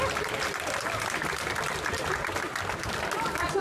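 Audience applauding: dense, irregular hand clapping with crowd voices mixed in.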